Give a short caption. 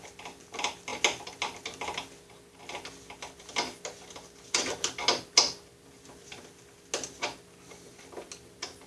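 Screwdriver tightening a boot clamp: a run of small, irregular clicks and ticks.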